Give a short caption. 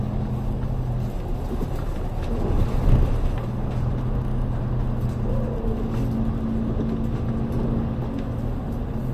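Public bus driving, heard from inside the cabin: a steady engine drone and road rumble, with the engine tone shifting up and down several times.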